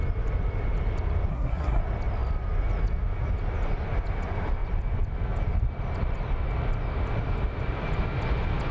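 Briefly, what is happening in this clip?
Boeing 737-800 airliner's CFM56 turbofan engines at takeoff power on the takeoff roll.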